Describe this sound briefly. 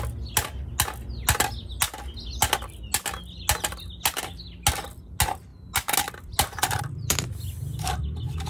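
A claw hammer repeatedly striking the plastic housing of an X10 wireless camera kit's receiver on concrete.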